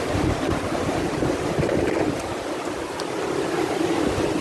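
Wind buffeting the microphone over a steady wash of shallow surf at the shore, with a few short clicks about two seconds in.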